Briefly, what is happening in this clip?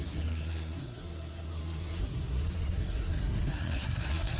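Electric RC helicopter (Blade Fusion 480 stretched to 550-size rotors) flying overhead: its motor and rotor whine rises and falls in pitch as it manoeuvres and passes.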